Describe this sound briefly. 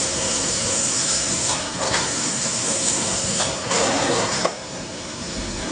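Automatic laser template sewing machine running, stitching a T-shirt placket as its head travels around the template, with a steady mechanical din and a thin high whine.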